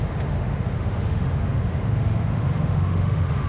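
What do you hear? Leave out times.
Low, steady engine rumble of road traffic passing close by: a three-wheeled auto-rickshaw and motorcycles crossing the tracks.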